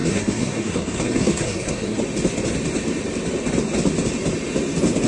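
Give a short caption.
Express train passenger coaches rolling past at speed: a steady loud rumble of wheels on rails with a clatter of the wheels over the rail joints.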